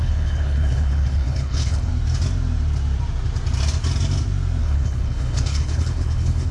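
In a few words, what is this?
car engine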